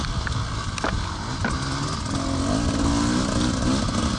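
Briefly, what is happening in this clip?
Enduro motorcycle engine being ridden, its pitch rising and falling again and again with the throttle, over a steady rushing noise, with scattered short knocks and clatter.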